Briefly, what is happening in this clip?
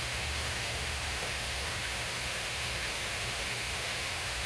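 Steady sound of running, splashing water from a koi pond, with a low steady hum underneath.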